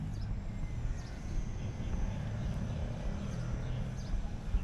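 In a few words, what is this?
traffic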